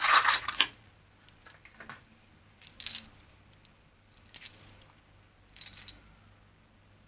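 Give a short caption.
Small metal parts of a new cam lock set, the lock cylinder, keys, cam, nut and washer, clinking and jingling together as they are handled in the palm. About five short bursts.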